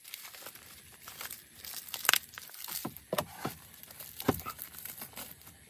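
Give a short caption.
Fresh green leaves being crumpled, torn and stuffed into the open end of a green bamboo tube, plugging it.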